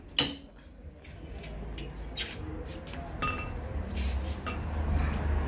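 Sharp metal knock, then scattered light clinks and clicks, from hand work on the Yamaha FZ25's exhaust fittings while the aftermarket exhaust is taken off. A low rumble builds up toward the end.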